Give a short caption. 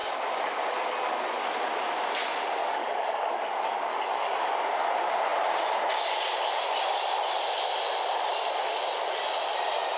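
Electric passenger trains rolling past close by: a steady rumble of wheels on rail, with a few sharp clacks over rail joints. The Benelux intercity's ICR coaches pass alongside, and the double-deck DDAR train comes in on the other track.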